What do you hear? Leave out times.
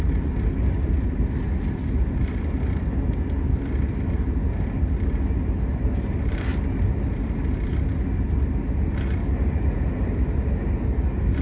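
Enterprise passenger train running at speed, heard from inside the carriage: a steady deep rumble of wheels and running gear, with a few faint clicks from the track.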